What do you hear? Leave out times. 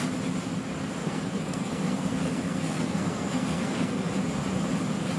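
Fire engine's diesel engine running steadily at raised speed, driving its pump.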